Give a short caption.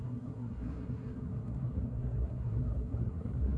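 Steady low rumble with a constant mechanical hum, with a few faint clicks and scrapes.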